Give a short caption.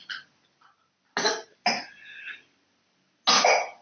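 A person coughing repeatedly: short, harsh coughs, most of them in pairs, with pauses between the groups.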